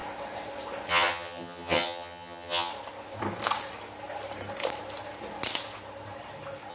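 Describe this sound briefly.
Clear slime being stretched and squeezed by hand, giving sharp wet pops and clicks as pockets of air in it burst.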